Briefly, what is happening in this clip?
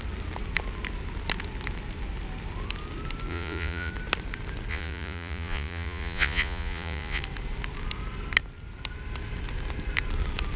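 Heavy rain falling, with many sharp clicks of drops striking the camera.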